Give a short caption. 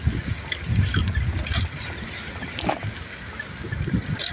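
Wind buffeting the phone's microphone on a moving bicycle, an uneven low rumble, with scattered clicks and rattles from the bike and the phone.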